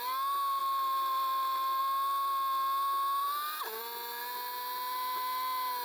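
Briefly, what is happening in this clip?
Motorcycle engine running at high revs with a steady whine.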